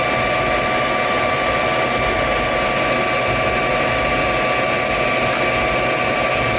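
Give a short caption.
FDM 3D printer running mid-print: its cooling fans whir steadily, a hiss with a few steady high whining tones.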